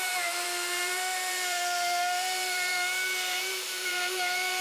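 Handheld electric router running at a steady high-pitched whine while its template-following bit trims an oval opening in wood along the edge of a template. The whine dips slightly about four seconds in.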